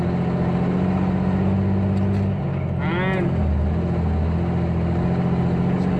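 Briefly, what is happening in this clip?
Small-cam Cummins diesel of a heavily loaded M923A1 military truck pulling steadily under load, heard from inside the cab.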